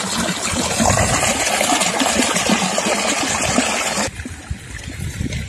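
Irrigation water from a field channel pouring and splashing into a flooded rice paddy: a steady rush that drops off abruptly about three and a half seconds in.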